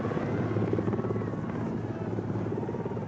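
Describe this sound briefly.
Steady drone of a camera helicopter's engine and rotor, with a fast, even chopping.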